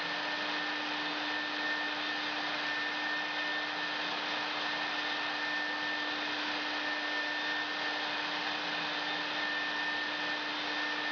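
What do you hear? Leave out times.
CNC router machine running: a constant blower-like whir with a steady hum and a higher whine held under it.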